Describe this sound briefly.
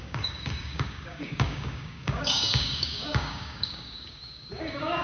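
A basketball bouncing repeatedly on a hardwood gym floor, with a sharp knock for each bounce that rings out in the large hall.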